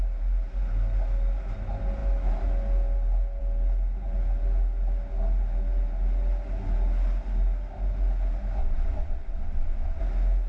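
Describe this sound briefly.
Driver's cab of a Bombardier TRAXX class 186 electric locomotive running light.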